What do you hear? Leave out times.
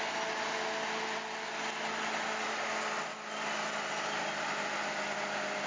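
Diesel cog railway locomotive's engine running steadily as it pushes a passenger coach slowly past, a constant loud drone with a steady hum.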